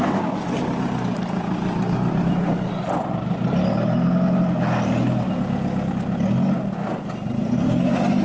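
Toyota Hilux Vigo's 3.0-litre four-cylinder turbo-diesel engine working in low range up a rutted dirt climb, the revs swelling and easing several times as the truck crawls over the ruts.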